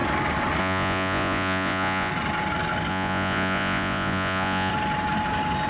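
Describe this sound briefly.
Railway level-crossing alarm sounding a steady two-tone signal.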